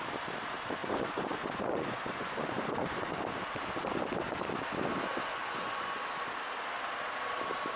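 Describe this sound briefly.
Steady outdoor background noise.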